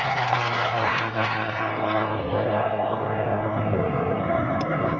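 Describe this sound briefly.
Propeller-driven Unlimited-class racing warbirds with big piston engines running at full power, a loud steady drone.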